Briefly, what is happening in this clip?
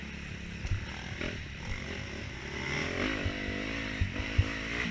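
Off-road motorcycle engine revving up and down as it is ridden hard over an enduro track.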